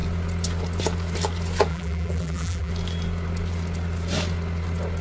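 Coarse chana dal paste being mixed and beaten by hand in a steel bowl: soft, irregular squishing and light taps of the hand and paste against the bowl, with a sharper tap near the end, over a steady low hum.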